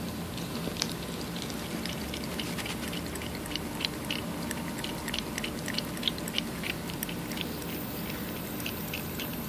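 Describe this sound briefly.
Domestic cat lapping water from a shallow tub.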